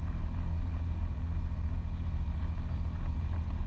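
ATV engine running steadily while driving along a dirt track, a loud, low, even drone.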